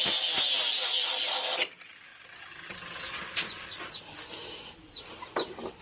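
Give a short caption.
Angle grinder with an abrasive disc grinding the steel axe head.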